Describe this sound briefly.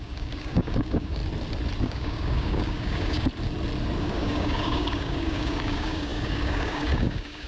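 Wind buffeting the microphone of a mountain biker's camera while riding, with a steady low hum under the rumble.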